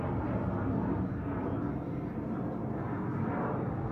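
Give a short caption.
Engine noise from a pair of display aircraft flying past, a steady drone.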